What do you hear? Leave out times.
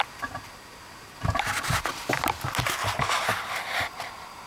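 Footsteps shuffling through straw on a plank floor: a few sharp knocks and two stretches of rustling, with quieter pauses between.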